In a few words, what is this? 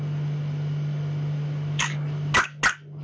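plastic toy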